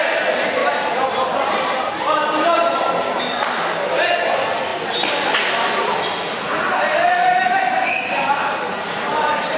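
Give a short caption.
Dodgeballs repeatedly thudding and bouncing off the hard tiled floor and the players during a dodgeball match. Throughout, players and spectators keep up a mix of shouts and chatter that echoes in a large hall.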